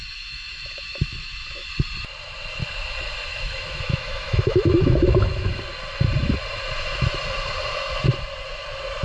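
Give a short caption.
Underwater sound through a GoPro's housing while swimming: irregular dull knocks and thumps over a faint steady whine.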